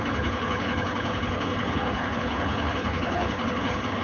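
Steady low background rumble and hiss with no distinct events.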